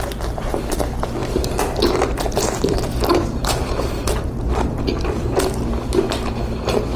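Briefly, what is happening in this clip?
A person eating bossam: chewing and crunching bites of boiled pork wraps, with irregular crinkling and rustling as the food is handled.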